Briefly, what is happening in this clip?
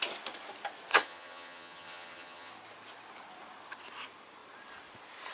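Wiring and plastic parts handled by hand in an engine bay.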